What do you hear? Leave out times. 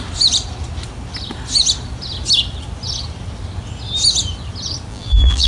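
Small birds chirping.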